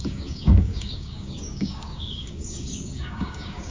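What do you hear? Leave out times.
Small birds chirping on and off over a low outdoor rumble.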